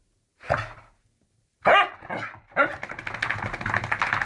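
Dog barking in an excited post-bath frenzy: a short bark about a second in, a louder one near two seconds, then a longer rough, growly run of barking.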